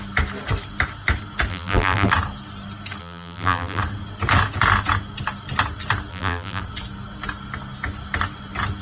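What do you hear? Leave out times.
Sharp clinks and knocks as shredded leeks and carrots are tipped from a plate into a nonstick frying pan with oil.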